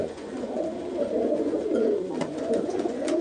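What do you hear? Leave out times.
Roller pigeons cooing in a small loft: a continuous, overlapping low warble from several birds, with a few sharp clicks scattered through it.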